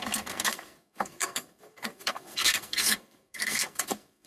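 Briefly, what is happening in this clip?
Wood blocks and the table saw's rip fence being handled on the saw's metal table: a long run of irregular knocks and clacks.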